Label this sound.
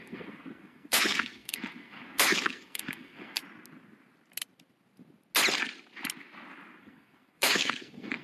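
revolver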